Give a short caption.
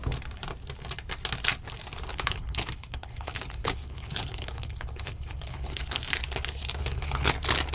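A clear plastic cellophane sleeve crinkling and crackling as it is handled and smoothed flat.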